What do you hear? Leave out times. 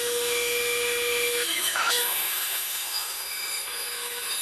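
Power saw cutting wood in several short runs, each starting abruptly and winding down with a falling whine.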